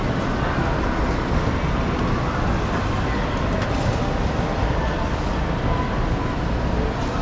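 Steady low rumble of a moving vehicle, with faint thin whines at times.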